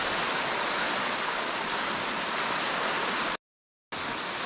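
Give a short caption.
Steady rushing of a river current running high, an even hiss of moving water.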